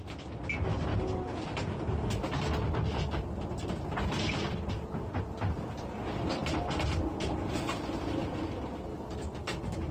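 Irregular knocks, clatters and rattles over a steady low rushing noise inside a wooden sailboat cabin, with no regular rhythm.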